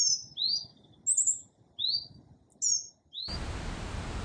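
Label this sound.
bird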